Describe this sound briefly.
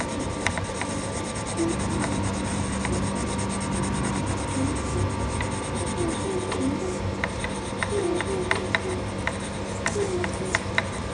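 Coloured pencil shading on paper: a steady scratchy rubbing.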